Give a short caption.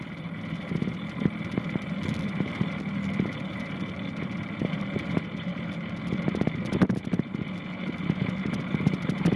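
Longboard wheels rolling steadily on pavement, a continuous rumble with a whine over it, broken by occasional sharp knocks.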